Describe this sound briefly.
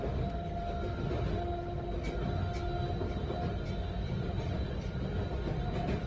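Interior of a narrow-gauge (762 mm) Yokkaichi Asunarou Railway electric railcar running along the line: a steady rumble of wheels and body with scattered clicks over the rail joints.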